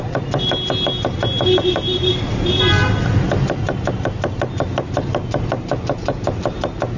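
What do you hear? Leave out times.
Large knife chopping red onions on a wooden block.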